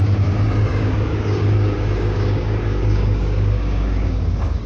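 A low, steady engine rumble that dies away near the end.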